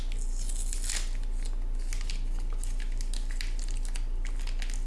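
A small plastic packet crinkling and rustling as it is opened and a small circuit board is slid out, with scattered crackles, one louder about a second in. A steady low hum runs underneath.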